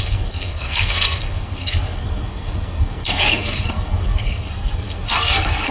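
Chopped dried stingray tipped into a pot of simmering tomato gravy and stirred with a ladle: a few short scraping, clinking strokes with pauses between them, over a low steady hum.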